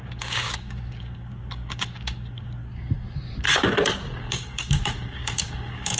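Beyblade Burst spinning tops in a plastic stadium: a few light clicks while one top spins, then a dense clatter about three and a half seconds in as a second top is launched in, followed by a string of sharp plastic clicks and clacks as the two tops hit each other.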